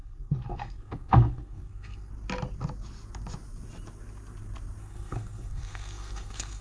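Scattered knocks and rustles as a plastic bucket and a chicken-wire fence with its wooden stake are handled, with one louder thump about a second in. A low steady rumble runs underneath.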